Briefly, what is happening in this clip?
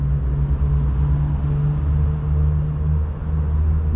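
City street traffic: a steady low engine rumble from vehicles close by, with several cars passing during the stretch.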